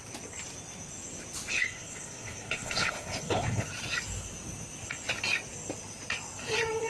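Knife blade slicing through soft dough and tapping the stone countertop, a handful of sharp irregular clicks, over a steady high chirring of crickets.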